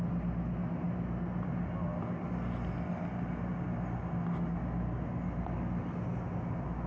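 Metro-North M7 electric multiple-unit train rolling past: a steady rumble of wheels on rail with a low hum underneath. A brief sharp squeak comes about five and a half seconds in.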